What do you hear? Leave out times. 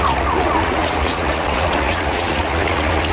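Steady rush of shallow river water flowing around a wading fisherman.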